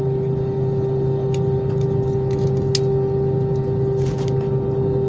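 Steady drone of a jet airliner's engines heard from inside the cabin as the plane taxis, with a constant hum tone over it. A couple of faint clicks and a short hiss come through partway in.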